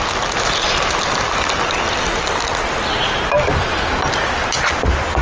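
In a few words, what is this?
cooking utensils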